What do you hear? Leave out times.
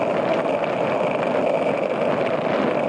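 Skateboard wheels rolling fast down a concrete hill.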